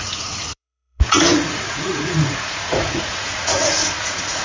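Hot oil sizzling steadily as small flour-and-margarine dough chips deep-fry in a pan, with a short gap of silence about half a second in.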